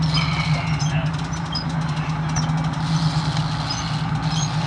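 Sport-fishing boat's engine running steadily with an even low drone.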